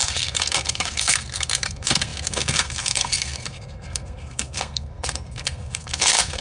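Foil trading-card booster pack wrapper crinkling and crackling in the hands as it is handled and worked open, with a louder burst of crackling near the end.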